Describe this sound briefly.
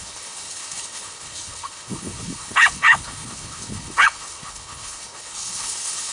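Podenco Andaluz hounds giving short, high yelping barks while hunting rabbits.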